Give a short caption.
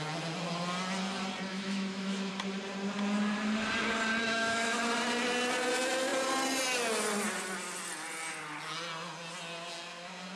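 IAME 125 two-stroke kart engine racing around the circuit, its pitch climbing as it accelerates and falling away as it lifts off for corners.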